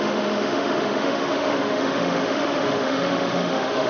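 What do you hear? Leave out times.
RC model wheel loader with its engine running steadily, shifting slightly in pitch and level as it drives and works.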